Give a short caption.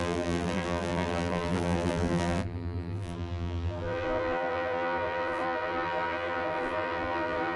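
Freight cars rolling past with the clack of wheels over rail joints.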